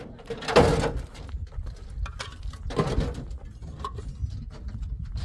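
Hollow concrete blocks clunking and scraping as they are unloaded from a pickup truck and stacked, with three louder knocks about two seconds apart and smaller clicks between them, over a low rumble.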